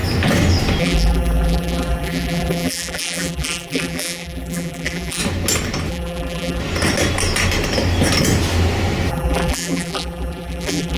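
Stainless-steel transom wheel legs and mounting brackets clinking and clicking against each other as a wheel is fitted into its transom mount: a scattered series of short metallic clicks and clanks.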